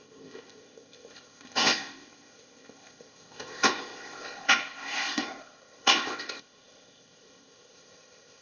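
Aluminium steamer lid clanking and scraping against the rim of a perforated aluminium steamer pot as it is lifted off. There are five or so sharp metallic clanks with a brief ring, the last about six seconds in.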